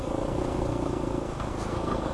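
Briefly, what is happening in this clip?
KTM Duke 200's single-cylinder engine running steadily at cruising speed through a loud aftermarket Akrapovic exhaust.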